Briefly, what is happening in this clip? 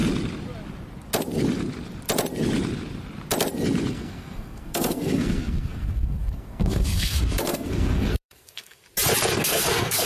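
AKS-74U 5.45x39 carbines firing.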